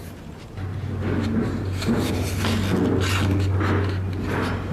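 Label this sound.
sword scabbard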